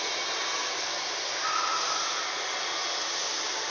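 A steady, even hiss with no change in level.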